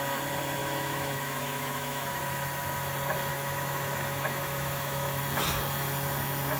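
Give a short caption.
Small CNC machine running a test on a printed circuit board: a steady multi-tone hum and whine from its motors, the tones shifting slightly now and then.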